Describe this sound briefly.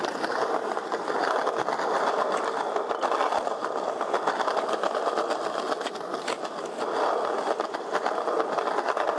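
Skateboard wheels rolling over stone paving slabs, a steady rumble with rapid clicks as the wheels cross the joints and cracks.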